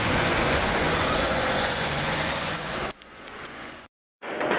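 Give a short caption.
Intercity train running past over a level crossing, a steady loud rumble and rush.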